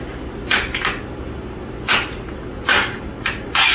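Knife chopping through peanut butter cups, the blade knocking on a cutting board: a handful of sharp taps about a second apart, the last one a little longer.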